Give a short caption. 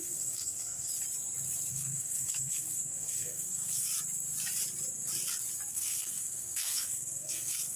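A steady high-pitched insect chorus.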